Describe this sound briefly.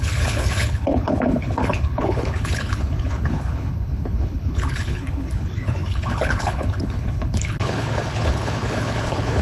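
Water trickling and dripping.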